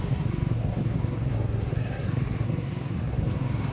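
Motorboat engine running steadily at towing speed, a constant drone, over the rush of the churning wake behind the stern.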